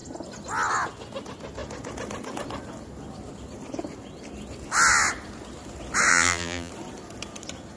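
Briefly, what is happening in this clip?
House crows cawing: short, harsh calls over and over at irregular gaps, some in quick pairs, a few much louder than the rest.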